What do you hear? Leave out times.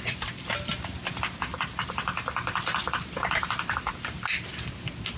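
Thin plastic bag crinkling and rustling as dry fish-fry breading mix is poured into it from its packet.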